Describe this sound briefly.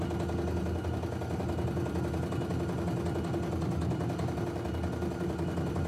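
CNY E900 computerised embroidery machine stitching, its needle clattering in a fast, even run of strokes over a steady motor whine.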